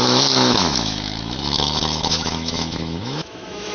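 Rally car engine revving up and down several times, then falling about a second in to a lower, steady running note. Near the end the sound cuts off abruptly to a fainter engine further away.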